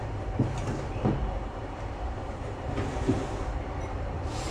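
Glass water jugs and a glass bowl being handled and set down on a kitchen counter: four short clunks, the loudest about a second in, over a steady low rumble.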